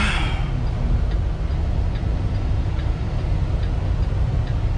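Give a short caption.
Kenworth T680 semi truck running down the road, heard inside the cab: a steady low engine and road rumble.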